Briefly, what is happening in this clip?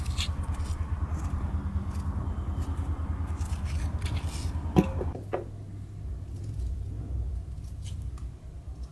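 A small knife peeling and cutting raw potatoes by hand: light scraping and clicking of the blade through the skin.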